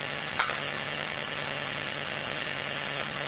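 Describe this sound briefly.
Tractor engine idling steadily, running the hydraulics of a three-point-hitch log splitter, with several short, sharp metal clinks as steel pieces are set in place under the splitter's wedge.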